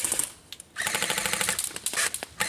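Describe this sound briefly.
Mounted electric airsoft gun firing on full auto in a long series of short bursts, each a rapid, even rattle of shots from the motor-driven gearbox, separated by brief pauses.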